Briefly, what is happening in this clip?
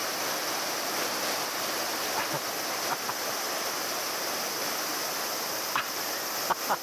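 Water falling steadily into a pond from a small cascade beside a water wheel, a constant rushing splash.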